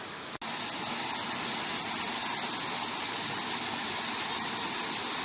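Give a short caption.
Water flowing in a stone canal and rushing over small stepped weirs, a steady noise.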